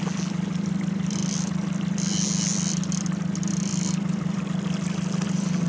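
Boat engine running steadily with a low, even hum, over water splashing and trickling where a hooked salmon swirls at the surface.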